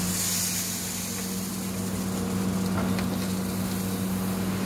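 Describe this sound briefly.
Hitachi excavator's diesel engine running steadily, heard from inside the cab while the machine swings and lowers a bucket of crushed limestone.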